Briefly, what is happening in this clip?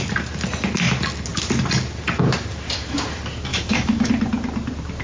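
Hands squishing thick glue-and-baby-powder slime in a plastic tub: faint, irregular sticky clicks and squelches.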